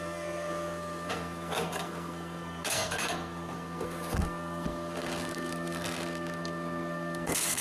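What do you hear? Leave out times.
Gasless flux-core arc welding on 2 mm steel with a Parkside PIFDS 120 A1 inverter welder.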